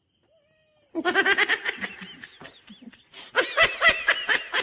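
A woman laughing hard in quick, rapid bursts. The laughing starts about a second in, eases briefly, then comes back louder at about three and a half seconds.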